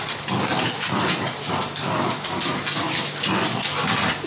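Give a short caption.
A bulldog and a smaller dog tugging on a rope toy: playful growling mixed with quick, irregular clicks and scuffles of claws on a hardwood floor.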